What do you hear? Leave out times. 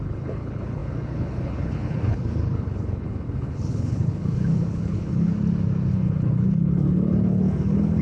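Motorcycle riding in city traffic: steady engine and road rumble.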